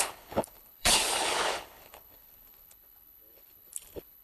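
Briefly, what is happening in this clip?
Ten single-action revolver shots.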